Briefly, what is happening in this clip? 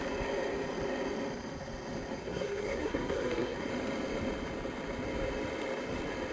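Live-steam plant of a radio-controlled model boat running: the fired boiler and small steam engine give a steady hissing rush with a few constant tones through it.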